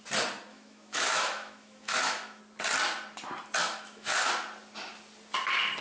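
Notched trowel scraping cement tile adhesive onto the back of a decorative cement brick in repeated strokes: about seven short, sharp scrapes less than a second apart, over a faint steady hum.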